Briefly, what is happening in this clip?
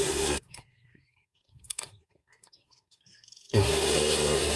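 Table saw running while its circular blade rips a laminated sheet board lengthwise. The pitch rises to a high whine during each of three cuts.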